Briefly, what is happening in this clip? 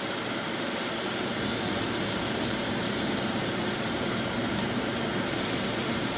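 Double-bone lamb chop searing in hot olive oil in a skillet: a steady, loud sizzle whose high hiss brightens and dims at times.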